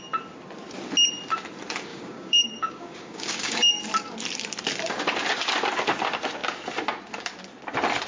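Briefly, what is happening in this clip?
Handheld barcode scanner at a shop till beeping as items are scanned one by one.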